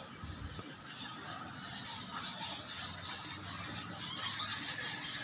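A roosting colony of bats squeaking and chittering in a dense, high-pitched chorus that grows louder about two seconds in.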